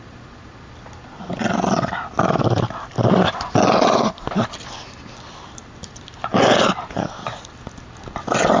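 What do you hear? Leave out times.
Shih Tzu–pug mix puppy growling in repeated short bouts while holding its chew toy, guarding it from a hand trying to take it. Playful puppy growls rather than a serious threat.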